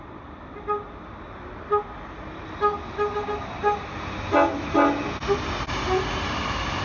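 An approaching train sounds its horn in a series of short toots, getting louder, with two strong toots about four seconds in and a longer blast near the end. A rumble of the train on the track rises as it nears.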